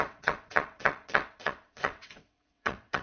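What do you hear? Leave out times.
Chef's knife slicing an onion.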